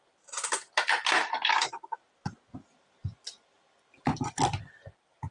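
Small handling sounds of rubber stamping: clicks, taps and rustles as a clear acrylic stamp block is picked up, positioned and pressed onto an ink pad. The loudest is a run of rustling and clicking from about one to nearly two seconds in.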